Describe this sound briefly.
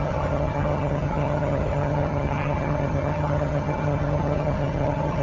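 Liebherr LTM 1230-5.1 mobile crane running steadily: an even engine hum with several held tones over it and no change in pace.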